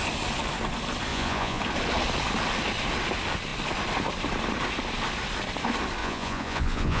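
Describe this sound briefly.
Mountain bike riding a snowy, muddy trail: tyres rolling and wind buffeting the microphone, with knocks and rattles from the bike over bumps.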